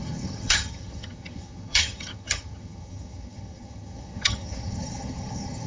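Four short, sharp clicks spread over about four seconds, the first two the loudest, over a faint steady hum.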